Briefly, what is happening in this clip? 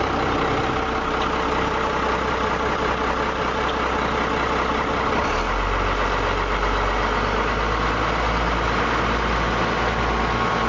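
1986 Ford Cargo 7000 grain truck's engine idling steadily.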